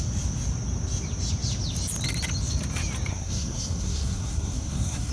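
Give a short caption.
Outdoor ambience: a steady high-pitched insect drone throughout, over a low background rumble, with a few brief bird chirps scattered through.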